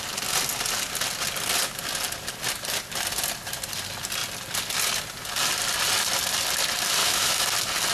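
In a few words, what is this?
plastic bag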